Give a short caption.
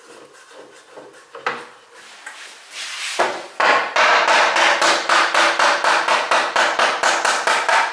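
Hand woodworking on a wooden wardrobe part: scattered knocks and clicks of wood and tools.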